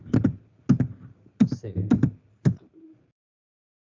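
Computer keyboard keys pressed one at a time, about seven separate clacks over the first three seconds, stopping about three seconds in.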